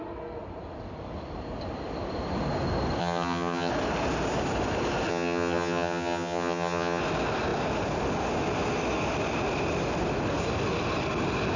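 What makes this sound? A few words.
train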